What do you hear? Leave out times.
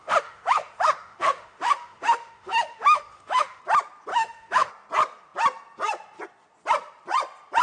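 German shepherd barking at a protection-work helper at the blind.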